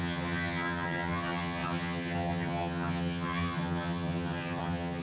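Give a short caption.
Indistinct, distant voices of players and spectators calling out across an outdoor soccer field, scattered short calls throughout, over a steady low background hum.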